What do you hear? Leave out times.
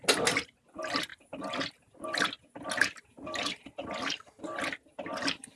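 Electrolux LDD16 16 kg top-load washing machine agitating a load of blankets in a full tub on its high water level.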